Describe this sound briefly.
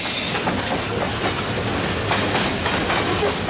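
Freight train cars rolling past, a steady loud rumble of steel wheels on rail with clicking over the rail joints.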